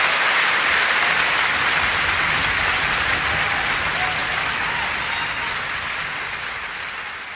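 Audience applause, a dense steady clapping that gradually fades out toward the end.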